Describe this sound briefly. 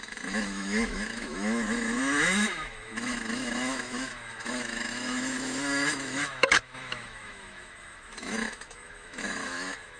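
Small two-stroke 50 cc Fantic Caballero enduro engine revving up and down with the throttle.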